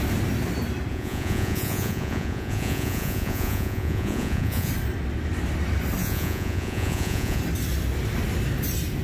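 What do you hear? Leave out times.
Norfolk Southern double-stack intermodal freight train rolling past: a loud, steady rumble and clatter of the loaded well cars' wheels on the rails, unbroken throughout.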